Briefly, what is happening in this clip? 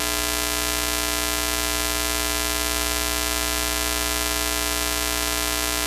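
Steady electrical hum-buzz with a hiss of TV static over it, the sound of a broken, glitching screen.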